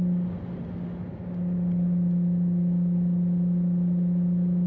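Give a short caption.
Dodge Charger V6 engine and exhaust droning loudly at a steady pitch under throttle at highway speed, heard from inside the cabin.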